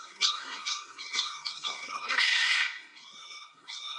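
Puppies squealing and whimpering in a steady string of short, high, arching cries, several a second and overlapping. About two seconds in comes a brief, louder burst of hissing noise.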